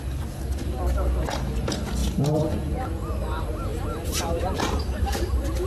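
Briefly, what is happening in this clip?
Tennis ball struck by rackets and bouncing on a hard court in a doubles rally: a series of sharp pops.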